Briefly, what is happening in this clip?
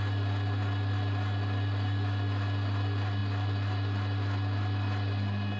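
Milling machine running steadily.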